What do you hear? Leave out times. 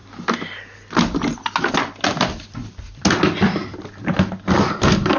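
Handling noise.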